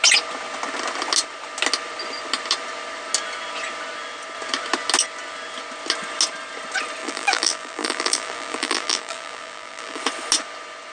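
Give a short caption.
Kitchen knife chopping a peeled sweet potato on a wooden cutting board.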